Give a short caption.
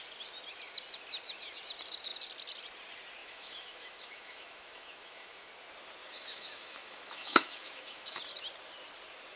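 Pine-forest ambience with small birds chirping and trilling on and off, and a few sharp clicks or snaps.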